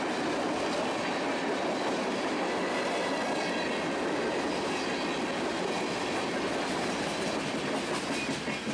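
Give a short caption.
Freight cars of a mixed manifest train rolling past at speed: steel wheels running on the rails with a steady loud rumble and clickety-clack over the joints.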